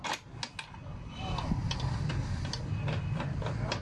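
Light clicks and knocks of the plastic and metal parts of a sliding angle grinder stand being handled, its clamp knob and lead screw worked by hand, the clicks closest together in the first second.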